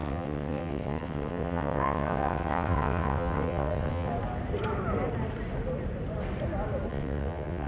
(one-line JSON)
{"title": "Domplatz, Salzburg, Österreich - Raumton Domplatz", "date": "2007-04-16 19:47:00", "description": "Etwas Näher. Die Besucher der Messe verabschieden sich vor der Kirche.", "latitude": "47.80", "longitude": "13.05", "altitude": "433", "timezone": "Europe/Vienna"}